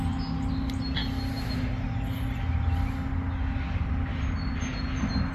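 Steady low hum with a few short bird chirps over it, about half a second in and again near the end.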